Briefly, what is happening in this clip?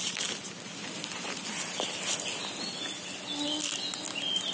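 Rustling and crackling of grass and dry leaf litter as a hand picks a mushroom from the forest floor, with many scattered sharp clicks.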